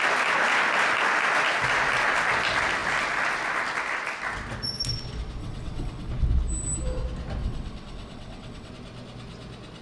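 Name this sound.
audience applause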